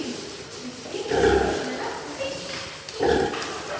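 Pigs grunting at a sow's udder while her piglets suckle, with three grunting calls spaced about a second and a half to two seconds apart.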